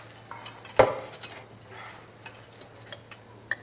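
Scattered light clicks and clinks over a low steady hum, with one sharp knock about a second in.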